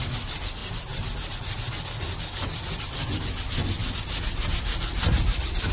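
Fast back-and-forth scrubbing on a fibreglass floor with a scrubber in a rubber-gloved hand, an even run of hissing strokes several times a second, as the surface is cleaned with bleach.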